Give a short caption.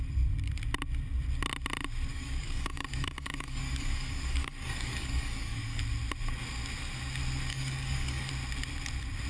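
Car engine driven hard around a cone course, its pitch rising and falling with throttle and gear changes, mixed with wind rush and knocks on a microphone mounted outside the driver's door.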